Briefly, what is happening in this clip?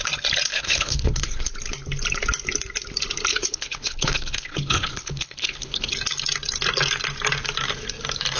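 Fresh orange juice being made from halved oranges, with juice dripping and trickling over ice. Later, close-miked eating sounds: chewing and wet mouth noises.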